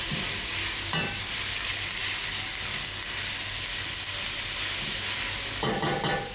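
Chopped onions sizzling in hot oil in a granite-coated pot as a slotted spatula stirs them, being lightly sautéed to soften rather than brown. The spatula knocks against the pot once about a second in and several times near the end.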